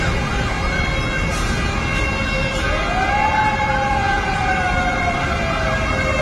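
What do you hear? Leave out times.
Emergency vehicle sirens.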